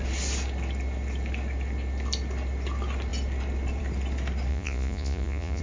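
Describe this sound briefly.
Several cats eating together from one dish: faint, scattered wet clicks and smacks of chewing and licking, over a low steady hum.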